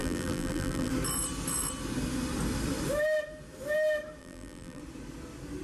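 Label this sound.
steam whistle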